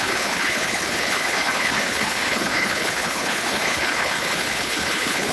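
Mountain stream and waterfall cascading over rocks: a steady, unbroken rush of falling water.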